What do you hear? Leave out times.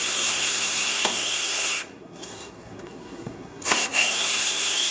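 Cordless drill running under load as it machines a 5R55-series transmission servo bore, its motor whining at a speed that shifts up and down.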